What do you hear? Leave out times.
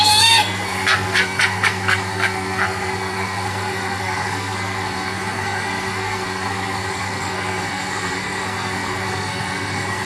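Panasonic countertop blender motor running steadily, blending avocado, milk and ice cubes into a shake.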